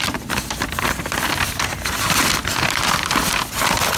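Brown kraft-paper packaging crinkling and rustling as it is pulled open by hand: a fast, irregular run of sharp crackles that gets busier in the second half.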